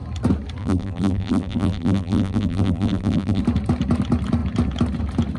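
Supporters in the stand clapping fast and densely over a steady low hum, as the players line up and bow to them.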